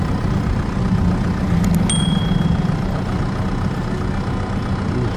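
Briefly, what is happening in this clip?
Vehicles travelling along a paved road.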